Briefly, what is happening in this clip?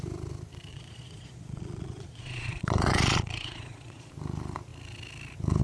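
Long-haired domestic cat purring close to the microphone.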